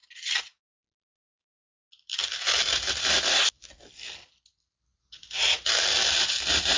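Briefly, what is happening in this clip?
Garden foam block being cut into pieces, a staticky rasp.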